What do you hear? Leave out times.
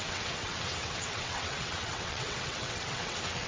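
Steady rain, an even hiss with no breaks, thunder or separate impacts standing out.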